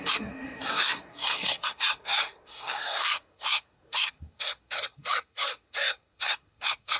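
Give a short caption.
Oriental kittens mewing.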